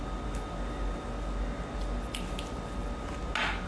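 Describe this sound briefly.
Steady low hum with a faint high tone.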